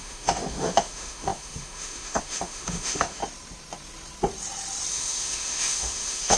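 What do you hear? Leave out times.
Spatula stirring dry desiccated coconut in a nonstick frying pan, with irregular scrapes and knocks against the pan.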